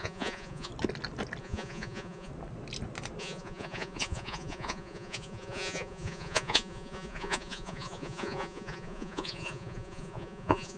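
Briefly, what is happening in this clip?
Close-miked wet chewing of soft creamy pasta noodles, with many small mouth clicks and light taps of chopsticks against a ceramic bowl.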